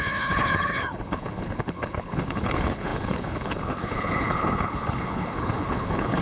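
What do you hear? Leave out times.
Onboard sound of a bobsled roller coaster car running down its steel trough track: a steady rumble and rattle with wind on the microphone.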